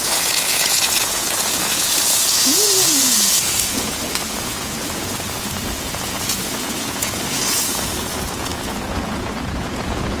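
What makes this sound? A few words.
rain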